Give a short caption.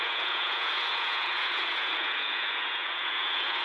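Steady shortwave static hiss from a C.Crane CC Skywave portable radio tuned to 5800 kHz, with faint tones from a weak broadcast signal under the noise.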